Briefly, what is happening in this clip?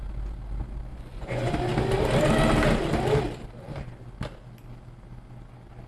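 Domestic electric sewing machine stitching a seam through two layers of cotton lining fabric. It runs in three bursts.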